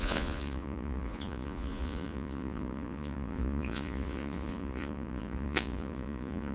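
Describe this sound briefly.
Close-miked chewing and eating of ramyun noodles and fried pork belly, with scattered sharp clicks of a metal spoon and chopsticks against a ceramic bowl.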